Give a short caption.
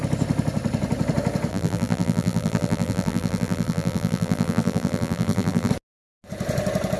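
Small boat's motor running steadily under way, a fast even pulsing engine note.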